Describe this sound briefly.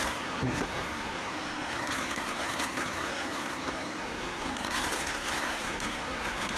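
Plastic resealable bag rustling and crinkling as pieces of lamb are put into it and handled, with a few sharp clicks or knocks scattered through.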